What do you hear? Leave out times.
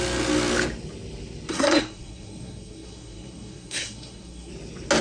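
Breville espresso machine's 15-bar vibratory pump buzzing steadily.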